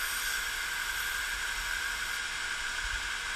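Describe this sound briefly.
Shop-built KMG-style 2x72 belt grinder, driven by a 5-horsepower three-phase motor, running steadily with a whine while a small metal piece is ground against the abrasive belt on the contact wheel.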